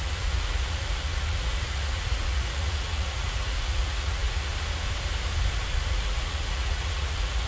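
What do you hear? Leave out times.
Steady room tone: a low hum under a faint, even hiss, with no other sound.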